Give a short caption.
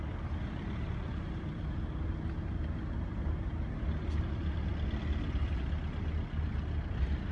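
Steady low rumble of outdoor background noise, with a couple of faint clicks.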